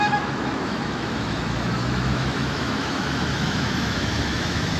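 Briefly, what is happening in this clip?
Boeing 737-800 airliner on final approach.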